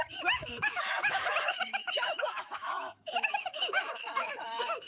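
People laughing and giggling. The laughter breaks off briefly about three seconds in.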